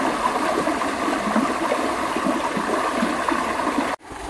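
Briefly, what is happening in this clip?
Shallow forest stream running over rocks.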